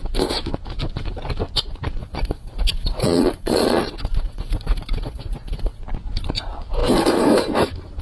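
Close-miked eating of thick noodles: wet chewing clicks throughout, with three louder slurps of noodles, one at the start, one about three seconds in and one about six and a half seconds in.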